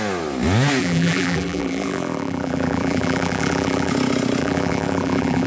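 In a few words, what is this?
chainsaw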